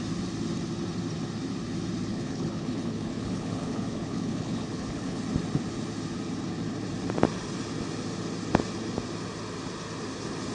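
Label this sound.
combine harvester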